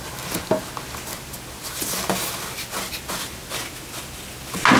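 Soft rustling and scraping of knit fabric strips being worked over and under the warp of a rag-rug twining loom, with small scattered clicks and one sharp knock about four and a half seconds in.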